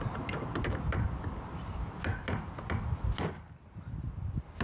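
Hammer tapping a tool held against a fuel pump's metal retaining collar on a plastic fuel tank, driving the collar down and round to lock the new pump module in place. Light taps come first, then four sharper ones in quick succession, and one more near the end.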